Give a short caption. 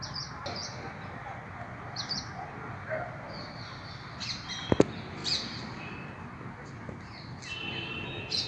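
Small birds chirping and twittering in quick clusters of high notes, over a faint steady outdoor background noise.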